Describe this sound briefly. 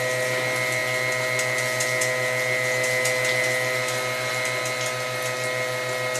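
A motorised seed-tray conveyor running with a steady hum, while water sprays from an overhead bar onto trays of sprouted rice seed passing beneath: the trays being showered with strong acidic electrolyzed water to disinfect them.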